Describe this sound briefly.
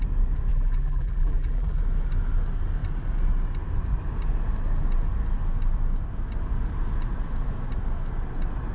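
Car driving in city traffic, heard from inside: a steady low road and engine rumble.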